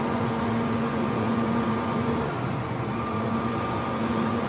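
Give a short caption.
Hydraulic excavator with a demolition crusher attachment running.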